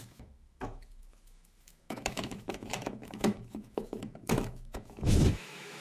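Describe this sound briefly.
LEGO Technic parts being handled: many plastic clicks and knocks.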